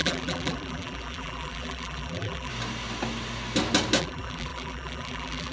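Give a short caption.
A wooden spoon scraping and knocking crushed tomatoes out of a carton into a stainless steel pot.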